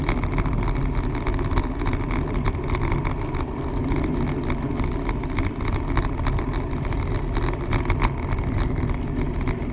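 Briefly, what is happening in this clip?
Steady rushing noise of a bicycle ridden at speed: wind on the microphone and tyres rolling on pavement.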